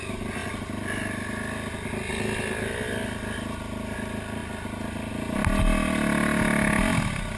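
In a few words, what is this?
dirt bike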